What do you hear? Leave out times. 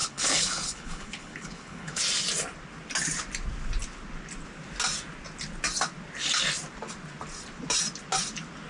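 Spoons and metal dishes clinking and scraping in irregular clicks as soup noodles are eaten.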